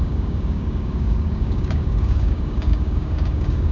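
Fiat-based camper van driving on a narrow road, heard from inside the cab: a steady low engine and road rumble with a faint hum. There is one light click about two seconds in.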